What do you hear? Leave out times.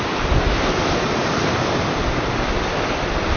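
Wind blowing on the microphone over a steady wash of sea surf, with a few low gusty rumbles.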